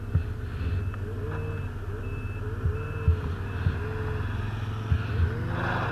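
ATV engine running at low riding speed, its pitch rising and falling with the throttle, with a few knocks as the machine rolls over bumps. Short high beeps repeat at an even pace through it, like a reversing alarm.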